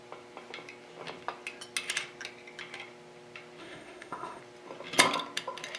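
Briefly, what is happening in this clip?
Steel 1-2-3 blocks, an angle block and a cast spindexer being unbolted and moved about on a surface plate: scattered metal clinks, clicks and short sliding scrapes.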